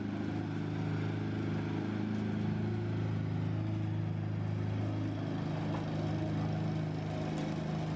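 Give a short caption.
Walk-behind lawn mower engine running steadily under load as it cuts grass, a continuous low hum.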